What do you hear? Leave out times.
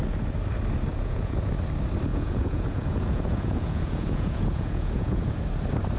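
Honda NC700X's parallel-twin engine running steadily while riding along, mixed with wind buffeting on an unshielded GoPro microphone.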